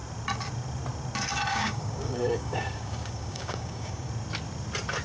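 Metal scoop scraping leftover charcoal off a cast-iron Dutch oven lid and tipping it into a metal charcoal chimney: scattered metallic clinks, with a louder scraping clatter about one and a half seconds in. A steady high insect drone runs underneath.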